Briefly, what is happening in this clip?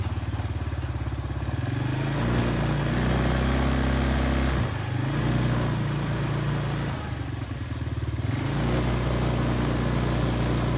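Quad bike (ATV) engine running as it is ridden at low speed.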